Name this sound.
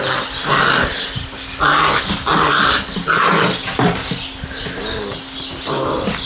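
puppy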